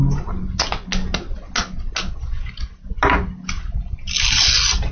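Trading cards being handled and flipped through by hand: a string of small, sharp clicks and snaps, with a short rustle about four seconds in.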